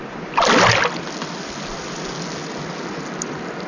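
A short splash about a second in as a released fish kicks at the surface and dives, then faint water lapping at the boat's hull.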